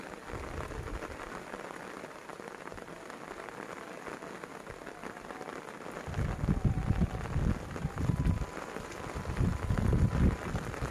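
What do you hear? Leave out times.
Steady rain falling.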